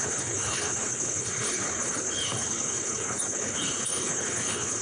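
Steady high-pitched chirring of insects, with a few faint clicks from a tape measure being pulled out and handled, the clearest about four seconds in.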